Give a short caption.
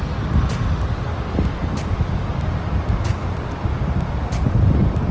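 Outdoor city background.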